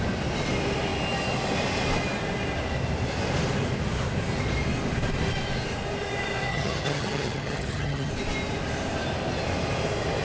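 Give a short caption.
Double-stack intermodal container cars rolling past: a steady rumble of steel wheels on rail, with faint high-pitched squealing tones and scattered clicks and clanks from the wheels and cars.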